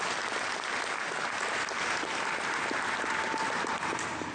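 Audience applauding, dying away about a second before the end.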